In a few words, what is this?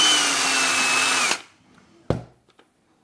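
electric drill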